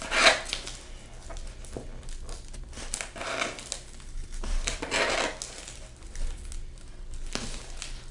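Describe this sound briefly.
A mailed package being opened by hand: irregular crinkling, scraping and tearing of the packaging, with a few sharper snaps along the way.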